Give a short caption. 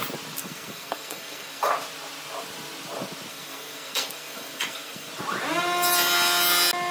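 Metal-and-wood clicks and knocks of steel F-clamps being fitted and tightened on a glued wooden box, over a steady hum.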